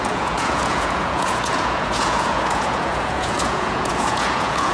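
Pickleball rally: paddles striking the plastic ball, a run of sharp pops at an irregular pace over a steady hall murmur.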